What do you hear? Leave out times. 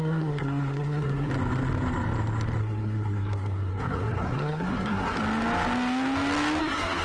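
2007 Kawasaki ZX-6R's inline-four engine, heard from the bike itself.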